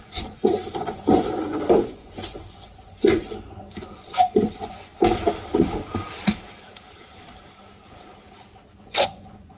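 Irregular clicks, knocks and rustling of hands handling tools and wiring, with several sharp clicks standing out, over a faint steady hum.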